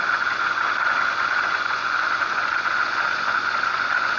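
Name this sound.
aircraft engine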